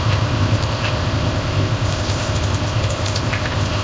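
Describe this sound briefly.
Oil sizzling in a frying pan as small whole fish fry in it, over a steady low hum.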